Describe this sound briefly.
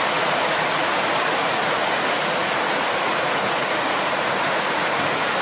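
A steady, even hiss with no distinct sounds standing out.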